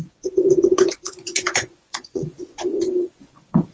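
Computer keyboard typing: quiet, irregular keystroke clicks with a quick run of keys about a half to one and a half seconds in, as a search query is typed. A faint low humming tone comes and goes underneath.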